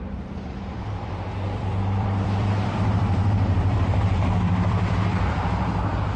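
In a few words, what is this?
road traffic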